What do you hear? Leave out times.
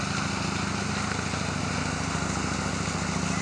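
A motor running steadily: a low, even hum under a light hiss.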